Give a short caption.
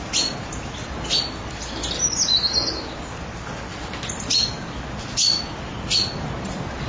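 European goldfinches calling.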